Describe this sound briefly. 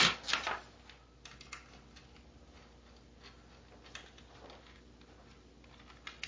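A stock side cover being pulled off a Kawasaki Vulcan S.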